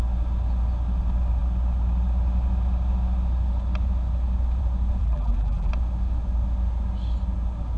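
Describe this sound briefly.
Car driving on the open road, heard from inside the cabin: a steady low rumble of tyre and engine noise, with a few faint ticks.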